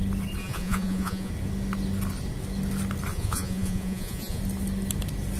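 A cat chewing dry kibble: small, irregular crunches, several a second, over a steady low hum.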